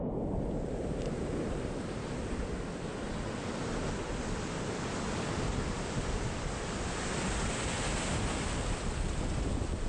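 Ocean surf breaking close by, with foamy wash rushing and hissing over the sand at the water's edge; the hiss of the wash swells about two-thirds of the way through.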